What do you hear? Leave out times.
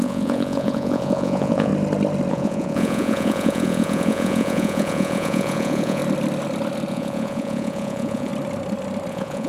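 Small Johnson two-stroke outboard running steadily in a test barrel of water.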